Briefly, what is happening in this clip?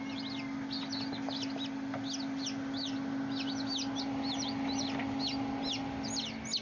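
Barn owl owlets hissing. After a cut, newly hatched chicks peep constantly over the steady hum of an incubator.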